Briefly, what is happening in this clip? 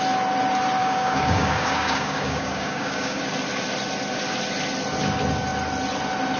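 Handheld shower head spraying water.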